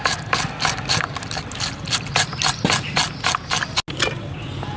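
Knife blade scraping the rough outer skin off a raw beef tongue. It comes in quick repeated strokes, about four a second, each a sharp scratch, and stops about four seconds in.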